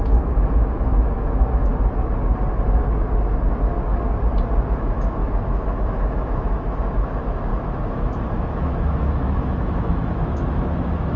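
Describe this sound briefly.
A train in steady motion.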